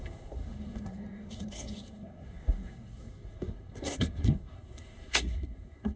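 Boat floor hatch lid being unlatched and lifted open: a string of knocks and clicks, the loudest a sharp click a little after five seconds in. A low steady hum underlies the first couple of seconds.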